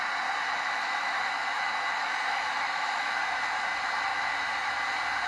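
Old hairdryer running steadily at full speed, a loud even rush of air with a constant high whine from its motor.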